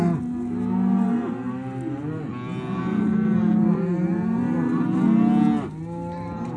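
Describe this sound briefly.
A herd of black beef cattle, cows and calves, mooing in a corral: many overlapping calls, one after another, with no break.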